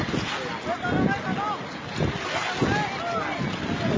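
Wind buffeting the microphone on a boat in rough, choppy sea, with people shouting and crying out in short calls through it.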